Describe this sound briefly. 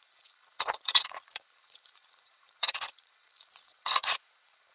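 Irregular close-up clicks, clinks and rustling of small objects being handled.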